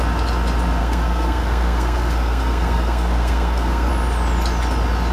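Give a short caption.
A steady low hum.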